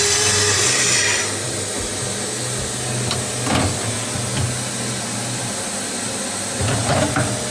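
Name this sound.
motor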